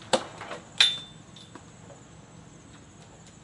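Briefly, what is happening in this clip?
Stand fan being taken apart by hand: two sharp clicks as the wire front grille is unclipped and taken off.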